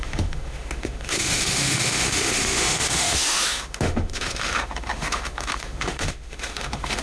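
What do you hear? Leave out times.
Small Warrior cordless power cutter running in several spells as it slices through a stiff plastic clamshell blister pack. The motor's whir mixes with the crackle and snap of the plastic.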